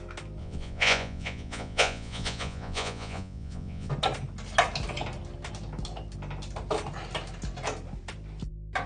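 Cable connectors being worked loose and unplugged from the computer board of an Allen-Bradley PanelView 1200 by hand: a run of irregular small plastic clicks and wire rattles.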